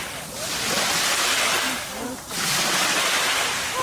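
Small waves lapping on a sandy beach, the wash swelling and fading twice.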